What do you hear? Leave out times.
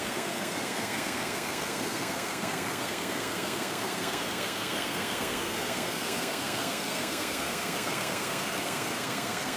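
Rocky mountain stream rushing over a small cascade, a steady hiss of fast water.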